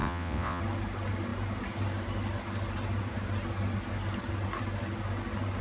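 Coffee poured in a thin stream onto vanilla ice cream in a glass: a faint trickle with a few light clicks, over a steady low hum.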